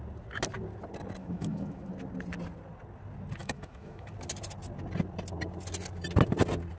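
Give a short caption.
Metal hand tools, spanners and sockets, clinking and knocking as they are handled and set down on a workbench. Scattered light clicks.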